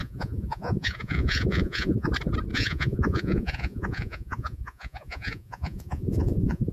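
Chukar partridge calling in rapid runs of short, sharp notes, over a low fluctuating rumble of wind on the microphone.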